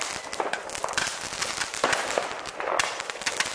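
Fireworks and firecrackers going off: a dense, unbroken crackle of many bangs and pops, some loud, overlapping all the time.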